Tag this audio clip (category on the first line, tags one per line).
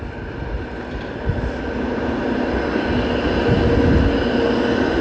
Soundscapes > Urban
tampere
tram
vehicle